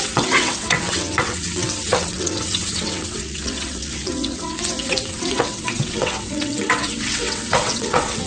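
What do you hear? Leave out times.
Food sautéing in hot oil in a pan, a steady sizzle.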